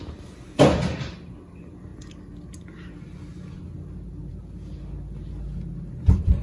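Wind buffeting the microphone as a steady low rumble, with a sudden loud burst about half a second in and a few heavy thumps near the end.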